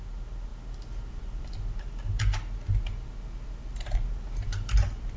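Scattered clicks from a computer mouse and keyboard, a few in quick clusters past the middle, over a low steady hum.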